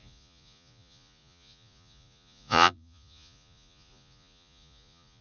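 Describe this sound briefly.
Sharp knocks and water slaps on a small fishing boat at sea, about half a dozen spread out.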